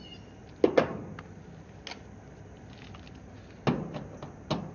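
Several sharp knocks and clatters, the loudest about half a second in, as a cordless drill is handled against the sheet-metal cabinet of a heat pump's outdoor unit.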